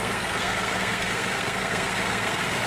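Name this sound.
excavator engine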